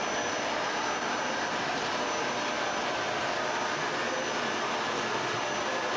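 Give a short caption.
Steady machinery noise from a running industrial paint-filling line and its conveyors: a constant rushing hum with faint steady whines over it.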